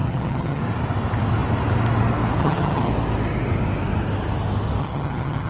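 Road traffic: a vehicle passing, its noise swelling about one and a half to two and a half seconds in, over a steady low hum.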